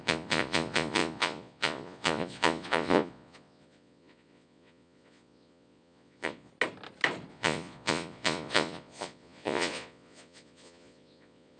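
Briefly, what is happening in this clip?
Two claw hammers driving nails into wooden floor planks.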